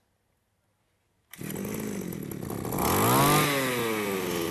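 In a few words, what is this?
brushcutter engine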